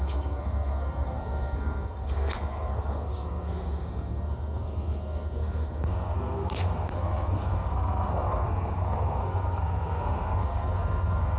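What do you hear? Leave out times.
Steady, high-pitched insect trill, a cricket-like chorus that runs on unbroken, over a low steady rumble, with a few faint clicks.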